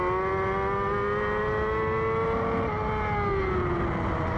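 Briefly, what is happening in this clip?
Dwarf car's motorcycle-based engine at racing speed, heard on board.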